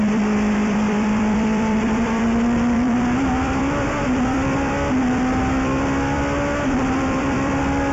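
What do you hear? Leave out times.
Race car engine at full throttle, heard loud and close from the cockpit. Its pitch climbs, drops back at each gear change or lift, and climbs again, over and over.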